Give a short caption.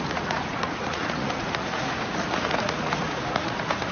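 Indistinct voices of people talking, heard over a steady outdoor background hiss with scattered light clicks.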